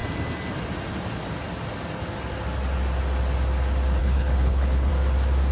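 Steady low rumble with a hiss inside a pickup truck's cab, growing louder about two and a half seconds in.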